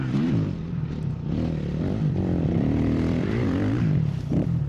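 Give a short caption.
Enduro dirt bike engines revving hard, the pitch rising and falling again and again as the riders blip and hold the throttle.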